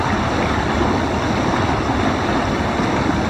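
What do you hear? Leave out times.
River water flowing steadily past the bank, a constant rushing noise.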